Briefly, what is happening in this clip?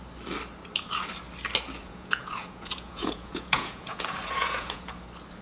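Close-up crunching and chewing of Reese's Puffs cereal in milk, a string of short sharp crunches with spoonfuls taken from a plastic bowl.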